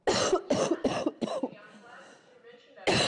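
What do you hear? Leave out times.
A woman coughing.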